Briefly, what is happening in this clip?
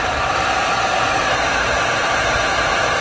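Handheld electric heat gun blowing steadily, an even rushing hiss with a faint fan whine, as hot air is played over wet epoxy and alcohol ink on bamboo spoons.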